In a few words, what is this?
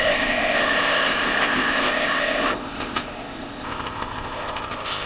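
tow truck hydraulics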